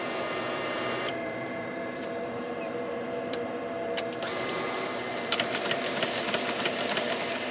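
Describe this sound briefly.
Desktop laser printer running a print job after its Go button is pressed. It hums steadily.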